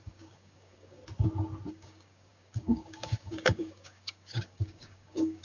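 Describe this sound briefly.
Tarot cards being handled on a cloth-covered table: irregular soft taps, clicks and rubs as the deck is shuffled and cards are set down.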